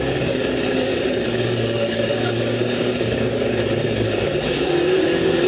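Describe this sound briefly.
A Suzuki Hayabusa-powered sandrail's inline-four engine under way. The revs drop as it begins, run lower with small shifts in pitch.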